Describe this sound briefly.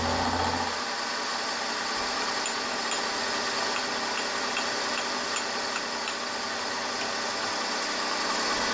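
Milling machine end mill cutting a pocket in a small metal part: a steady machine tone with light ticks of cutting.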